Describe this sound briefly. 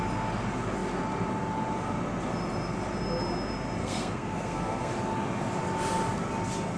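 MTR Island Line M-train running slowly through the station platform without stopping, heard through the platform screen doors: a steady rumble with a high whine, and a few short hisses or squeals.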